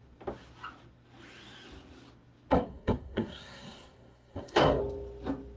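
Rubber squeegee dragged twice across a screen-printing screen, a soft rasping rub of blade over mesh, with several knocks of the wooden screen frame against the print table. The loudest is a sharp knock with a brief ring about four and a half seconds in, as the hinged screen is lifted.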